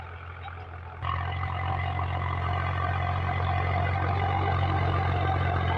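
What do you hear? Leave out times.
Powertrac 435 tractor's three-cylinder diesel engine running steadily under load while pulling a cultivator through the soil.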